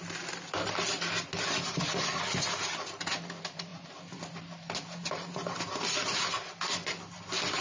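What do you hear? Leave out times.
Close, irregular hand-work noises on foam and balsa model parts: scratching, small clicks and crinkling, with a faint steady hum underneath.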